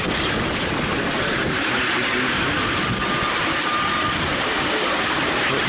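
Miniature railway train behind a model BR Class 37 locomotive running along the track, heard from a riding car: a steady noise of wheels on rail and the moving train, with a brief thin tone about two and a half seconds in.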